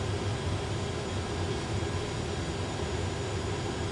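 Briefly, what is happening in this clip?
Steady cockpit drone of an Airbus A320 full-flight simulator on final approach, an even hum with no distinct events.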